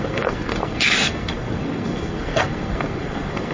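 A metal utensil clicking and scraping against a large aluminium stock pot while boiling water is stirred: a few faint clicks and one short scrape about half a second in.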